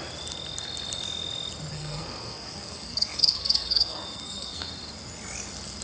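Night forest ambience of insects and frogs: a thin steady insect trill in the first couple of seconds, a brief low call about two seconds in, and four quick high chirps around three and a half seconds.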